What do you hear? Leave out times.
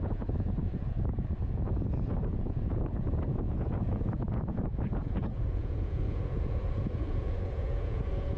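Wind buffeting the microphone and tyre rumble from a mountain bike rolling fast down a paved road.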